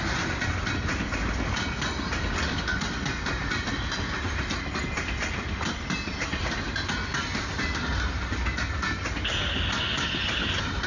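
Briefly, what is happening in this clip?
Freight train of empty flatcars rolling past over jointed rail: steel wheels clicking and clacking over the rail joints.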